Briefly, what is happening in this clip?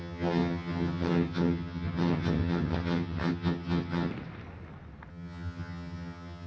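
Gunfire.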